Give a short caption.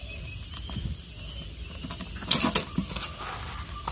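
Hands scooping and pressing loose, fibrous potting medium into an enamel bowl: irregular soft rustles and crunches at uneven intervals.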